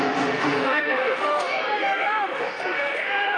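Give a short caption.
Continuous talking over the noise of an indoor arena.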